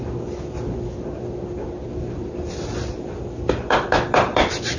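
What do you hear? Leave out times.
Hands folding and pressing soft biscuit dough on a floured board, mostly faint.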